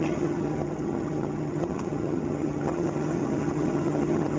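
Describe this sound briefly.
Inside the cabin of a Boeing 737-700 airliner taxiing: steady noise from the wing-mounted jet engines at taxi power, with a constant low hum.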